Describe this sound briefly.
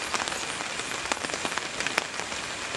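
Rain falling on a tarp shelter: a steady hiss with many sharp individual drops striking the sheet.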